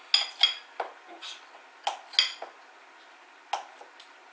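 Knife chopping a block of butter in a glass bowl, the blade knocking against the glass in irregular sharp clinks, about nine in all, with a pause of about a second in the middle.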